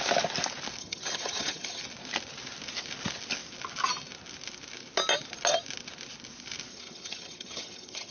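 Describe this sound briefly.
Handling sounds of food preparation on a wooden cutting board: irregular knocks, clicks and scrapes.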